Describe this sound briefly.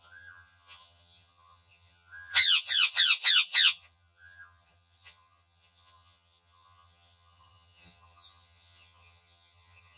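Rose-ringed parakeets calling.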